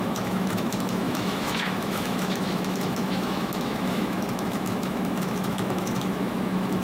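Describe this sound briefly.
Typing on a laptop keyboard: a quiet, irregular run of key clicks over a steady low hum.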